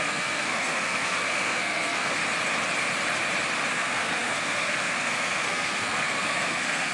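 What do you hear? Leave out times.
Stream water rushing over smooth rock slabs in a small cascade: a steady, even rush without a break.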